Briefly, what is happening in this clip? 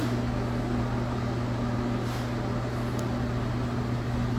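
Steady low machine hum with an even hiss underneath, unchanging throughout, with a few faint soft ticks.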